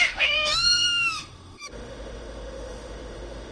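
A cat meows once, a drawn-out, high call lasting over a second. A faint steady hum follows.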